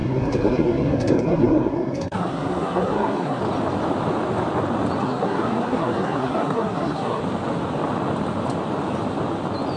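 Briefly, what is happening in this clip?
Safari jeep driving along a dirt track: steady engine and tyre noise.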